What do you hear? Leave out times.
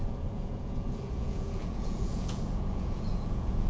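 Interior of a city bus on the move: engine and road noise with rattles from the bodywork.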